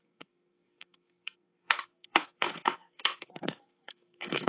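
Handling and movement noise: a quick run of short scuffs and rubs, about four a second, from one and a half to three and a half seconds in, then a denser rustle near the end, over a faint steady hum.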